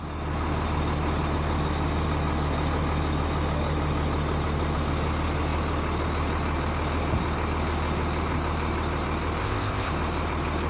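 Ford F-Series fire truck's engine idling steadily at a low, even pitch.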